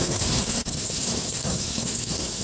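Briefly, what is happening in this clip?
Minced-meat kebabs sizzling and crackling over a charcoal grill, with a few light clicks as tongs turn them on the grate.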